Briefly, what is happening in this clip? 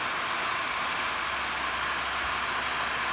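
Electric heat gun blowing a steady hiss of hot air onto heat-shrink butt connectors, shrinking them and melting their adhesive seal around the crimped wire splices.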